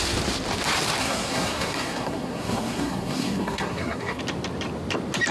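Pull-out vehicle side awning being set up by hand: canvas rustling, then a run of sharp clicks and knocks from its metal frame and legs, the loudest near the end.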